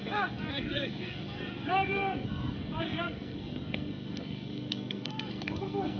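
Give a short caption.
Ballplayers shouting and yelling, with several drawn-out yells.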